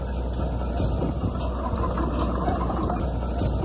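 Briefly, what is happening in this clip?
Heavy construction machine's diesel engine running steadily, a constant low drone.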